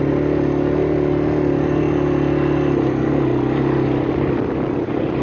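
Motor vehicle engine running steadily, with a rough rumble beneath a steady drone; the pitch dips slightly about three and a half seconds in.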